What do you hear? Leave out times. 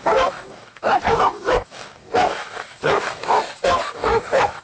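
Dogs barking hostilely at someone across a fence.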